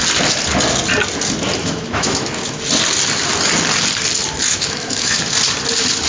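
Aluminium foil crinkling and rustling in a steady run of crackles as it is folded by hand around a piece of marinated fish.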